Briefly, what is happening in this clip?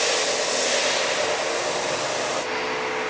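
Radio-controlled Liebherr 944 model excavator's hydraulic pump running with a steady whine, with long stretches of hissing and the gritty scrape of sand as the bucket digs and swings.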